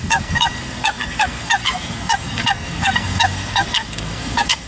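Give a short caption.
A flock of mallards and coots calling around a pond's edge.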